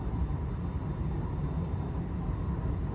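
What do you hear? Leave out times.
Running noise inside a JR West 223 series 2000 subseries motor car, which has a Hitachi IGBT traction inverter, cruising at speed: a steady heavy rumble of wheels on rail and traction motors under a faint steady high whine.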